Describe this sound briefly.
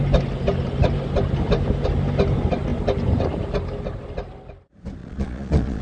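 Marshall and Sons 10 hp portable steam engine running.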